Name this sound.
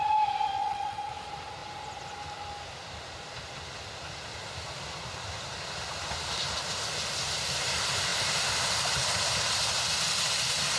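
steam locomotive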